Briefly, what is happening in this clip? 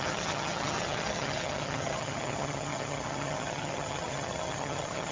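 Semi-truck diesel engine idling steadily, heard close to the open engine bay.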